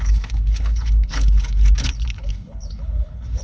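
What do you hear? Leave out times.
Scattered plastic and metal clicks and taps as a headlight assembly and grille trim are pushed and fitted into place by hand, over a steady low rumble. Birds chirp faintly in the background.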